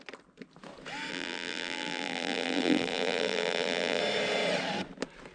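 Cordless drill-driver running for about four seconds, driving a screw through a conduit clip into a wooden post; its whine sags slightly in pitch as it runs. A few light clicks come before it starts.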